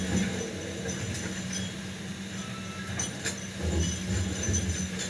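Kobelco SK200 hydraulic excavator's diesel engine running steadily while it digs, its low rumble swelling about three and a half seconds in. Several sharp clinks and knocks of the steel bucket against river rock and gravel.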